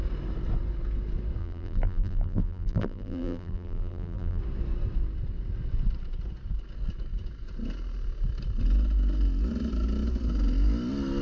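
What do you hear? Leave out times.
Enduro motorcycle engine under way off-road, its pitch repeatedly rising and falling as the throttle opens and closes.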